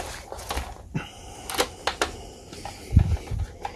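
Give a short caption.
Light clicks and ticks of a hand screwdriver turning a screw into a projector's plastic bottom case, with the case being handled.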